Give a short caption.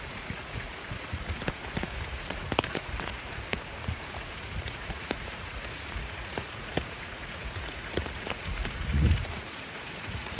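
Rain falling on a pond: a steady hiss with scattered drop ticks.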